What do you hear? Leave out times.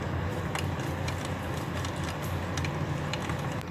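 Heavy rain falling.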